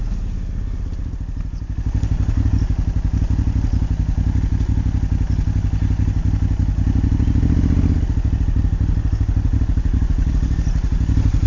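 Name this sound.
motorcycle engine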